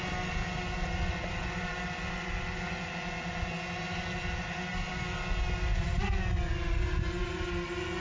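DJI Mavic Mini quadcopter hovering, its four propellers giving a steady whine of several tones together. About six seconds in, the pitch wavers up and back down as the motors change speed, then holds steady again.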